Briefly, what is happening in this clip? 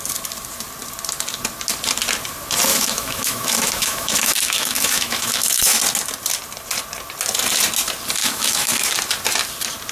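Thin plastic parts bag of a plastic model kit crinkling and crackling in irregular bursts as a hand rummages in it and handles the sprues inside.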